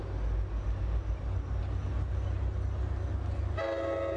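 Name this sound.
train horn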